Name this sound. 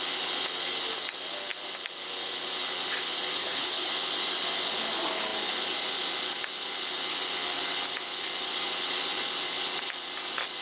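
spray gun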